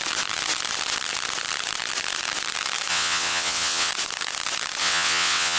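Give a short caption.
Standard Fireworks Laserquest firework fountain burning.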